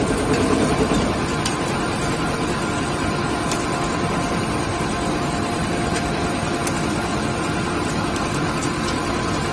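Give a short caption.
ALCK6163X1500 CNC lathe running under test, its chuck spinning while it turns a workpiece under coolant: a steady machine hum with a few steady tones and faint occasional ticks.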